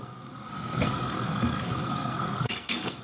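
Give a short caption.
Kitchen utensils and cookware clattering: irregular knocks and scrapes on a metal colander pot and a ceramic mixing bowl while potatoes are mashed and mixed.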